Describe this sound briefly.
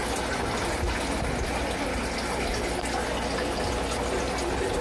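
Aquarium water bubbling and trickling steadily from a stream of air bubbles, with a few faint clicks scattered through it.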